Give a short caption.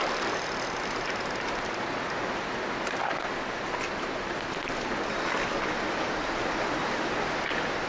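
Fast river current rushing steadily, with a few short sharp sounds over it.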